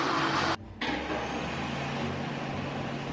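Toilet flushing: a loud rush of water, cut off sharply about half a second in, then a steady rushing noise with a low hum.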